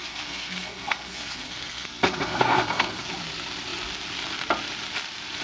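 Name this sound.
frying food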